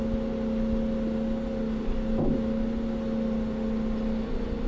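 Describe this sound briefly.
Hydraulic boat-hauling trailer's power unit running with a steady hum of level tones as its controls lift and tilt the deck.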